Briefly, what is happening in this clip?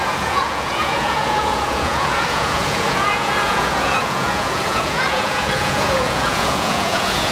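Several water jets from mounted fire-hose nozzles spraying and splashing against a building wall, a steady rushing spatter, with children and adults chattering around it.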